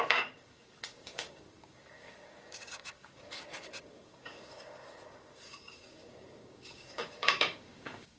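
Small wooden pieces handled on a wooden workbench: masking tape peeled off a glued block, with a few sharp wood-on-wood knocks at the start, about half a second in and again around seven and a half seconds in, and softer rubbing and scraping between them.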